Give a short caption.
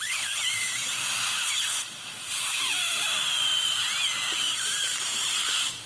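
Dental equipment in the patient's mouth hissing and whining steadily during a tooth extraction, with wavering high squeals.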